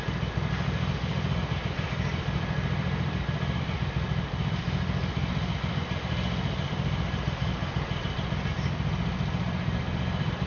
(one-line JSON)
{"title": "Chuanfan Rd., Hengchun Township 恆春鎮 - On the coast", "date": "2018-04-23 06:38:00", "description": "On the coast, Sound of the waves, Birds sound, traffic sound, Dog barking\nZoom H2n MS+XY", "latitude": "21.93", "longitude": "120.82", "altitude": "5", "timezone": "Asia/Taipei"}